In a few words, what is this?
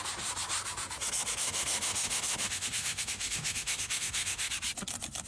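scrubbing brush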